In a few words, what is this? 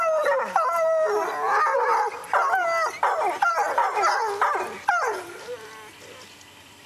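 dog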